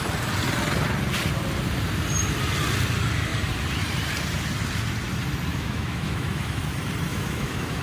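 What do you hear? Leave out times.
Street traffic noise: a steady low rumble of passing vehicles.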